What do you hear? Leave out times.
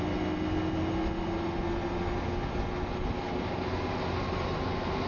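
ATV engine running under way.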